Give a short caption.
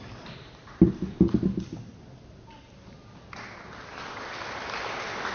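Audience applauding in two stretches, with a lull in between.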